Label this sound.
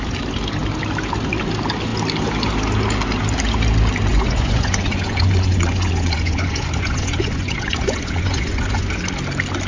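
water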